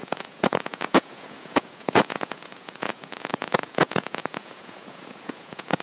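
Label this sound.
taps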